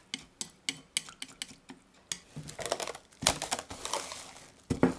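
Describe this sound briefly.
Water poured from a steel measuring cup into couscous in a glass bowl. After a short break, a utensil stirs and fluffs the couscous with many quick clicks and scrapes against the glass.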